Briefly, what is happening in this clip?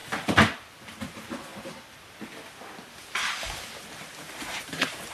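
Sneakers and their cardboard shoe box being handled.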